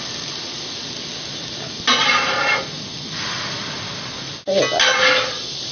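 Sweet potato pancake batter sizzling steadily on a Blackstone flat-top griddle. A metal spatula scrapes across the griddle's steel surface as pancakes are flipped, once about one and a half seconds in and again about four and a half seconds in.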